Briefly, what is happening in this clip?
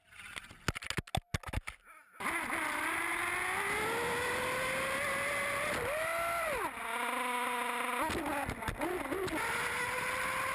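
Kyosho Inferno RC buggy's small engine, heard from a camera mounted on the car, revving up under throttle.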